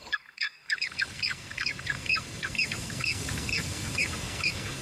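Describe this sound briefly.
A string of different animal calls, one kind after another with abrupt switches.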